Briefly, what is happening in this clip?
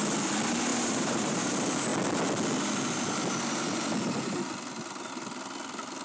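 Nissan YD25DDTi four-cylinder turbo-diesel engine, fitted with a mechanical injection pump, running on the ground with its fan turning.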